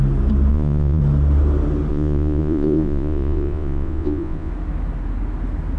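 A low, dark drone: a deep rumble under held low notes that change pitch slowly, one after another, with a few faint clicks.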